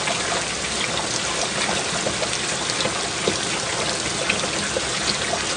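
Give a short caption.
Water trickling and splashing steadily in a stainless steel sink and bowl as pansit-pansitan sprigs are rinsed by hand, with small scattered drips and taps.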